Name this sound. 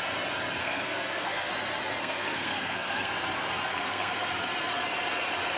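hair dryer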